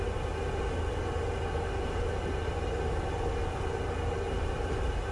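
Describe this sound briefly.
Steady engine and road drone inside a motorhome's cab at highway speed, with a constant multi-tone hum in it.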